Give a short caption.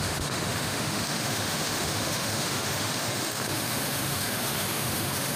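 Steady tropical rain falling on the jungle: an even hiss with scattered faint drop taps.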